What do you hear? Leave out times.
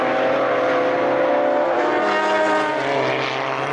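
Engines of several racing cars passing one after another through a corner, each engine's pitch rising and falling as the cars slow and accelerate, with engine sound present throughout.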